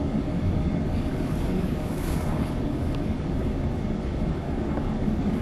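Steady low rumble inside a 25G passenger coach rolling slowly past a station platform, with a faint hum and a few light clicks.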